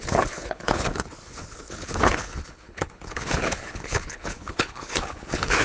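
Paper and a clear plastic storage container being handled: irregular rustling and crinkling with scattered small clicks and knocks.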